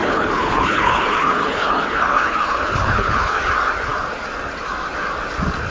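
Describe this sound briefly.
Wind rushing over the microphone of a road bike in motion.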